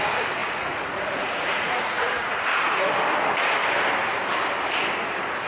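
Ice hockey practice sound in an indoor arena: steady scraping of skate blades on the ice, with sharp clacks of sticks and pucks about two and a half, three and a half and five seconds in.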